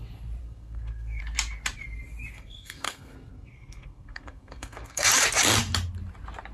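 Cordless impact driver runs in one short burst of under a second, about four and a half seconds in, driving a screw into the nail gun's plastic housing. A few light clicks and knocks of plastic parts being handled come before it.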